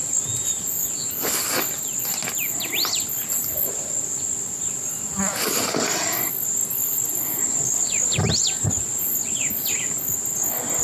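Crickets trilling steadily at a high pitch, with a few short chirps and occasional rustles or knocks.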